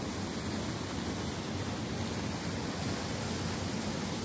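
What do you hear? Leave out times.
A small waterfall pouring over rocks into a stream: a steady, even rush of water.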